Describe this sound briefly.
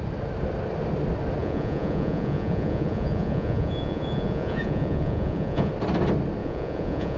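Heavy diesel machinery running steadily, with a few sharp metal clanks and short high squeaks over it.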